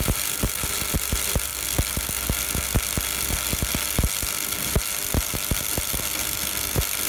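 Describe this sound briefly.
Shielded metal arc (stick) welding: the electrode's arc crackles steadily with a dense, irregular run of sharp pops and a constant sizzle.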